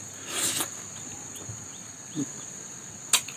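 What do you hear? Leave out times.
Close-up eating sounds of crisp bites into green mango slices and chewing, with many small wet clicks of the mouth.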